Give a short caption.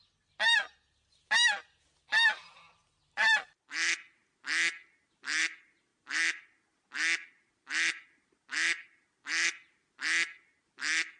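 Duck quacking.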